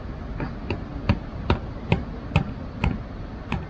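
A steady series of sharp clicks or ticks, about two to three a second.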